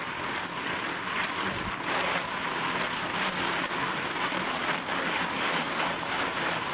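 Steady rushing noise of a bunch of road-racing cyclists speeding past close by: tyres on the road and the rush of air.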